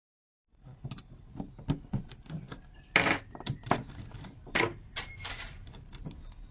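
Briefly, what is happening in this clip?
Metal clicks, taps and clinks from handling a steel twist drill bit and a keyed drill chuck as the bit is fitted into the chuck by hand.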